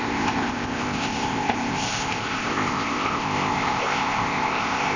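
Off-road 4x4's engine running steadily under load as it crawls through brush and mud, its note held level.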